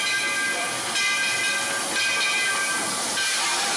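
Narrow-gauge steam locomotive hissing steam as it rolls into a station, with three high ringing tones of about a second each sounding over the hiss.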